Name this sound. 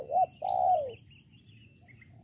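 dove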